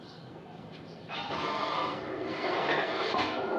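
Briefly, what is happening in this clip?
Steel square tubing being slid and knocked into place on a metal chop saw's base and vise: scattered light clanks, scrapes and taps of steel on steel.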